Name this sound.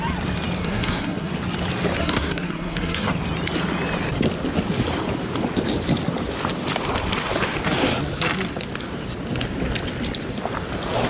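beach handling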